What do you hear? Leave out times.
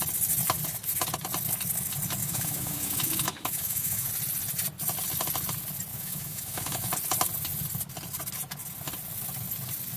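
Electric drill spinning an abrasive sanding wheel against a stainless steel exhaust header to take the rust off.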